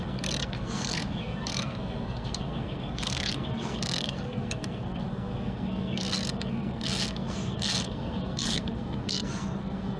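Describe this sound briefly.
Hand socket ratchet clicking in several runs of quick clicks as it backs out the valve cover bolts on a Chevy 3.1L V6, over a steady low hum.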